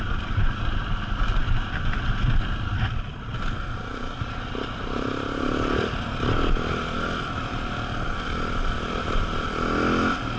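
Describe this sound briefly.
Beta enduro dirt bike engine running under a rider on a rough dirt track, its pitch rising and falling with the throttle, with clattering from the bike over the bumps and a few sharp knocks late on.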